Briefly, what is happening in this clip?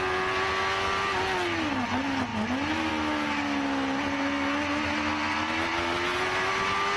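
Onboard sound of a Shortcar race car's engine at high revs on track, over steady wind and road rush.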